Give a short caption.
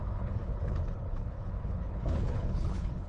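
Steady low engine and road rumble inside the cab of a Volvo VNL semi truck driving along.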